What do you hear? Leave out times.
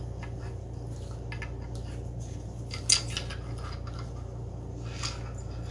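Scattered small clicks and taps of a clamp bolt being lined up and worked into the handlebar clamp of a small LED bike light, over a steady low hum.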